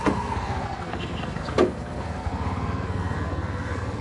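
Street commotion of a crowd moving alongside riot police: a noisy outdoor background with faint drawn-out calls and two sharp knocks, the louder one a little before the middle.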